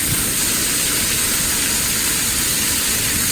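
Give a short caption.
Water fountain jets spraying and splashing, a steady rushing noise.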